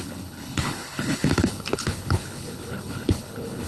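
Handling noise: a few light clicks and knocks, with a quick run of four about one and a half seconds in.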